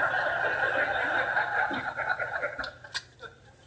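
Pencil scribbling and shading on paper, a steady scratchy hiss with fast fine strokes that stops about three seconds in.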